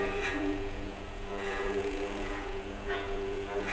Malpartida de Cáceres, Cáceres, Spain - Sound supture - Self-oscillating guitar
Fluxus Sound sculpture (self oscillating motor on acoustic guitar). MS recording (Fostex FR2 LE + AKG Blue line 91/94)